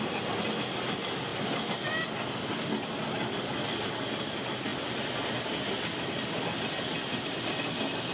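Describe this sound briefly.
Steam traction engine running as it drives slowly, a steady hiss with mechanical running noise.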